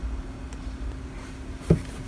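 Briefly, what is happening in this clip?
Cloth wiping the plastic floor of a refrigerator compartment: soft rubbing swishes.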